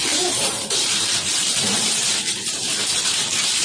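Plastic packaging crinkling and rustling as hands open a plastic mailer pouch and pull out a bag in a clear plastic wrap, a continuous irregular crackle.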